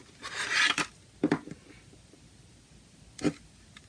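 Plastic CD jewel case handled on a table: a short rustling slide ending in a sharp click, then separate plastic knocks and clicks as the case is picked up and turned over.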